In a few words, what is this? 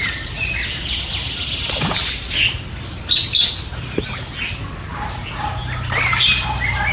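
bird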